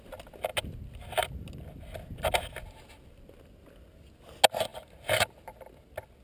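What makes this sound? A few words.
footsteps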